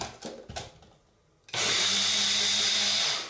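Small personal bullet-style blender: a few plastic knocks as the cup is set onto its motor base, then the motor runs for about a second and a half with a steady whirring hum, blending soaked oats and water into oat cream, and winds down.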